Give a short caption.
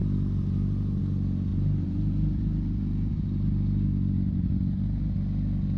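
Honda CBR1000RR Fireblade SP's inline-four engine idling steadily through a Yoshimura exhaust.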